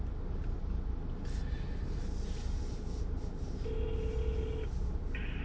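Steady low rumble inside a car cabin, with one brief steady tone from a phone on speaker about three and a half seconds in, lasting about a second.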